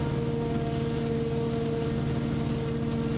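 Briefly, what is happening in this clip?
Claas forage chopper running steadily as it cuts sugar cane for silage: a constant engine and machinery drone with a steady whining tone over it.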